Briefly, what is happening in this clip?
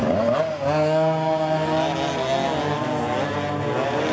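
Several racing motorcycle engines running hard, their pitch rising and falling as the bikes brake and accelerate through a corner.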